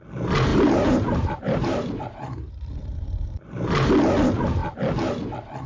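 Lion roaring twice, the MGM studio-logo roar: two long, rough roars of about two seconds each, with a short pause between them.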